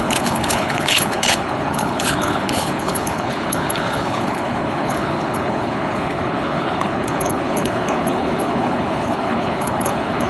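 A dog digging at ice-crusted snow, its paws scratching and breaking the crust: several sharp clicks and crackles in the first three seconds, then a steady faint hiss with a few small ticks.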